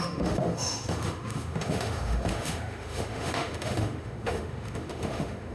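Inflated latex balloon being handled while its neck is knotted: latex rubbing and squeaking against fingers, with scattered small taps and clicks. A short rush of noise comes right at the start.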